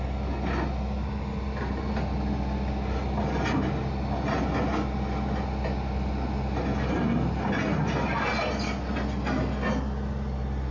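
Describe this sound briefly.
Mecalac 6MCR's diesel engine idling steadily while its hydraulic pin-grabber quick coupler is worked.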